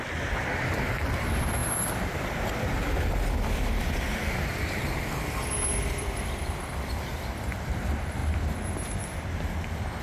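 Street traffic going by, with one vehicle passing and swelling to a peak about three seconds in, over a low rumble of wind on the microphone.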